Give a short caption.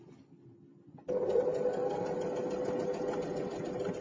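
Electric domestic sewing machine stitching through a trouser waistband with elastic inside. It runs steadily in two goes.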